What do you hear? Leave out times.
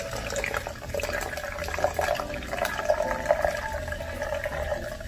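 Topo Chico sparkling mineral water poured from a glass bottle into a plastic cup in a thin, steady stream, splashing as the cup fills.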